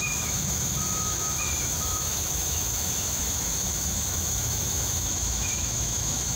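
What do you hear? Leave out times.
Outdoor insect chorus: a steady high-pitched drone.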